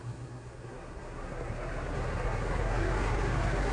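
Hurricane 18-inch wall-mount fan switched on at its lowest setting and spinning up: a few faint clicks, then a soft rush of moving air that grows steadily louder from about a second in. Quiet running.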